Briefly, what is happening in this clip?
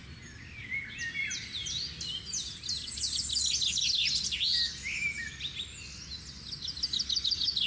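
Several birds singing together.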